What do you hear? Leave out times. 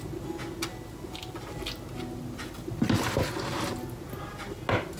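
Scattered kitchen handling noises over a faint steady hum.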